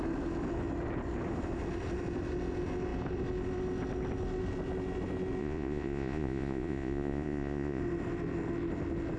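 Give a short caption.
Motorcycle engine running steadily while riding downhill, its pitch drifting slowly up and down with speed, over road and wind noise.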